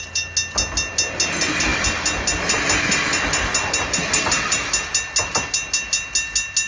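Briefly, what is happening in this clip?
Japanese level-crossing alarm bell ringing in a fast, even, repeating rhythm over the low rumble of an approaching diesel train.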